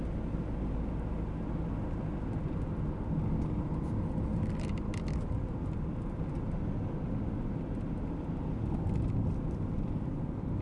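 Car interior noise while driving: a steady low rumble of engine and tyres on the road, heard inside the cabin, with a brief light rattle about four and a half seconds in.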